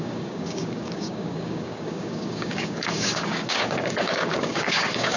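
Stylus scratching and tapping on a tablet screen while handwriting: a few faint taps about half a second in, then a cluster of short scratchy strokes in the second half, over a steady background hiss.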